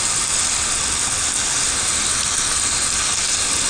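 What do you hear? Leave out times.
Miniature french fries deep-frying in a tiny pot of hot oil.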